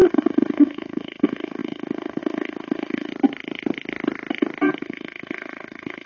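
TG113 Bluetooth speaker played loud, its sound breaking up into a rapid, stuttering, chopped buzz after a brief loud note at the start. This is its fault: at high volume the sound cuts in and out.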